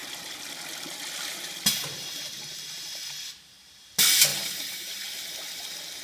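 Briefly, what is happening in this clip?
Water from the two nozzles of a pneumatic dual-head piston filler pouring steadily into two plastic buckets.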